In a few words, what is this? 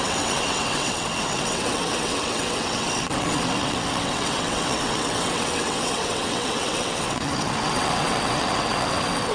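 angle grinder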